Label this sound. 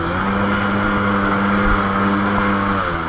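jet ski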